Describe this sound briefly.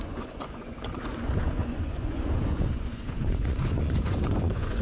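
Wind rushing over an action camera's microphone as a mountain bike descends a dirt trail at speed, with tyre noise on the dirt and scattered knocks and rattles from the bike.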